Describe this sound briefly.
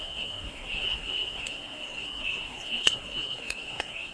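A dense evening chorus of spring peepers, many short high peeps overlapping without a break, with a few sharp cracks scattered through it.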